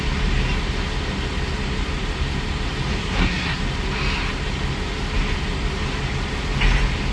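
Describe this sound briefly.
Heavy diesel earthmoving equipment running steadily under load, a continuous low engine drone, with scattered brief knocks as rock is pushed.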